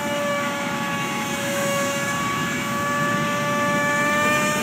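Radio-controlled Litehawk Swift model plane flying overhead, its motor and propeller giving a steady high whine at constant throttle, the pitch creeping slightly higher near the end.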